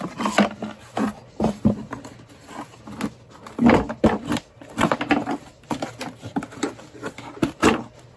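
Red plastic shop vac motor housing being turned over and handled: irregular knocks, clicks and scrapes of hard plastic as a part is worked loose, the loudest knock about three and a half seconds in.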